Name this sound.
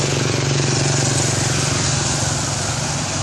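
vehicle engine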